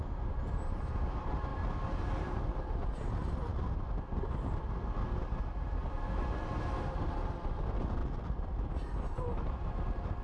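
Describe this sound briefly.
Steady loud rumble and rushing noise on board a swinging Mondlift fairground ride gondola, mostly deep, with faint steady tones above it.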